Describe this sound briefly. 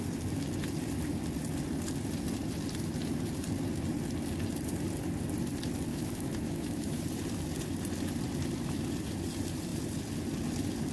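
Whitebait patties sizzling in oil in a nonstick frying pan: a steady hiss with fine crackles, over a steady low rumble.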